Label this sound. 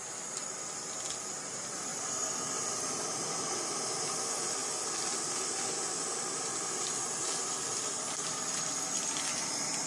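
gas stove burner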